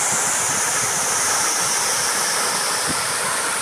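Small waterfall pouring over rock and splashing into a pool, a steady rush of falling water. It is running full with rainy-season water.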